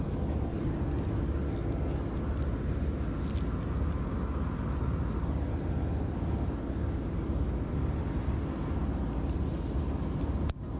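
Steady low rumble of a running engine or traffic, with a few light clicks over it; the sound drops out for a moment about ten and a half seconds in.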